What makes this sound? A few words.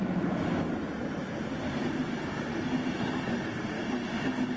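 train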